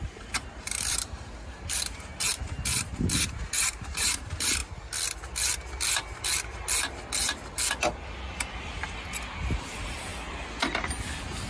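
Hand ratchet clicking in quick, even strokes, about three a second, while it turns out the internal-Torx bolt holding the turbocharger. The clicking stops about eight seconds in, and a couple of sharper clicks follow near the end.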